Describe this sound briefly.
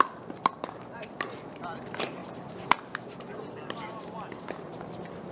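Pickleball paddles striking a plastic pickleball during rallies: a run of sharp pops at an irregular pace, some louder and nearer, others fainter.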